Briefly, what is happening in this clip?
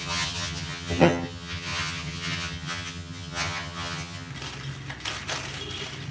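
Pots cooking on a gas stove: uneven crackling and small pops from food simmering under the lids, over a steady low hum.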